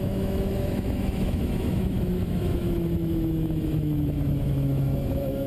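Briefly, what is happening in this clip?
Suzuki GSR 750's inline-four engine heard from the rider's seat, its pitch rising and falling as the throttle is opened and closed through a run of bends, dropping away several times when the rider eases off for curves. Under it runs a constant rush of wind and road noise.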